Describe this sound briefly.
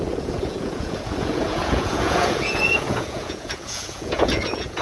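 Heavy machine's engine running under gusty wind on the microphone.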